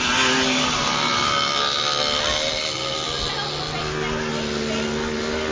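Small motorcycle engines racing on a grass track. One bike passes close, rising and falling in loudness from about half a second to two and a half seconds in, then the engines run on at a steadier pitch.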